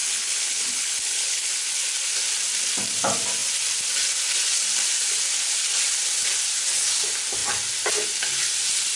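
Diced goulash meat searing in a hot cast-iron Dutch oven, sizzling steadily while a wooden spatula stirs it, knocking and scraping against the pot about three seconds in and a few times near the end.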